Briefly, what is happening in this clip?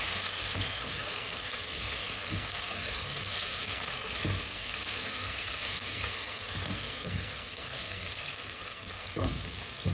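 Raw white rice frying in hot oil with chopped onion, garlic and red bell pepper, a steady sizzle as it is stirred, with occasional knocks against the pan.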